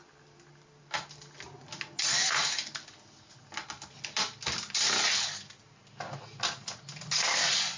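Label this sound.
electric screwdriver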